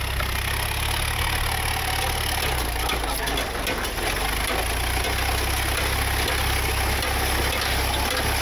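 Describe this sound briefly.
A vehicle engine running at low speed as it crawls over rough off-road ground, with frequent knocks, clunks and rattles from the body and running gear.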